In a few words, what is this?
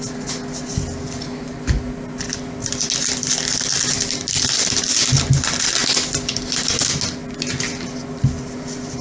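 card pack wrapper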